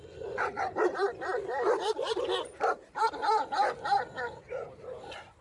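Kangal shepherd dogs barking, a rapid run of short calls that fades out near the end.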